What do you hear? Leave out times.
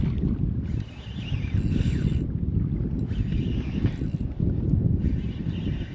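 Fishing reel being cranked in several short spells, winding in a hooked fish, over a steady low rumble of wind on the microphone.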